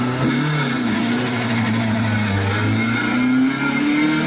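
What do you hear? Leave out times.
Renault Clio race car's engine at high revs, accelerating hard uphill.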